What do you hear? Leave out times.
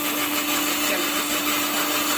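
Electric mixer grinder running steadily at speed, its motor giving a constant hum as it blends chunks of ash gourd (white petha) with a little water into pulp.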